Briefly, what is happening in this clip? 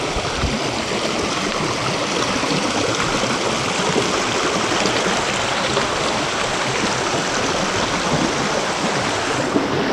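Shallow creek water rushing and rippling over rocks, a steady rush.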